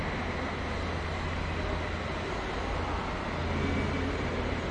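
Steady low rumble with an even hiss over it: background room noise with no distinct events.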